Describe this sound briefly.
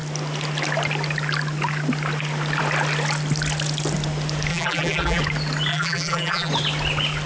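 Paddles dipping and splashing as an inflatable dinghy is paddled slowly through calm water, with scattered drips and small knocks.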